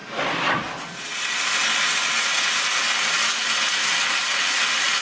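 Stick-welding arc crackling steadily from about half a second in, an E7016 low-hydrogen electrode running a stitch weld of a steel deck plate onto a rib.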